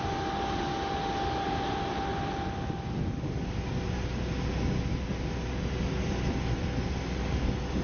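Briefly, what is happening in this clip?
Steady aircraft engine noise.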